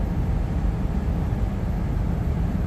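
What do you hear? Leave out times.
Steady low rumble of a semi truck's engine and tyres on a wet, slushy highway, heard from inside the cab.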